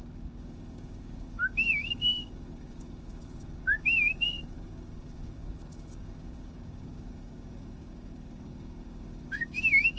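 A man whistling a signal call three times. Each call is about a second long: a short rising note, then a higher wavering note that settles on a held high note. A steady low hum runs underneath.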